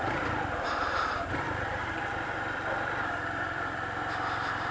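Honda CG 150 Fan motorcycle's single-cylinder four-stroke engine running steadily while riding.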